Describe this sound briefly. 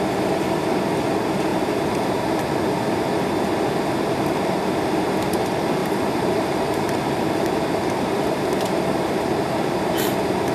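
Steady cabin noise inside an airliner descending toward landing: an even rush of jet engines and airflow heard from a window seat.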